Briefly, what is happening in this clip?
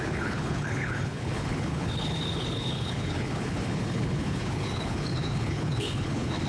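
Steady motorbike and road noise: a constant low engine drone under an even rush.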